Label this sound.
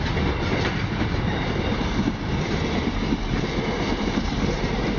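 freight train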